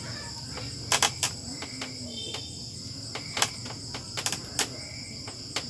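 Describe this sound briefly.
Crickets chirping steadily.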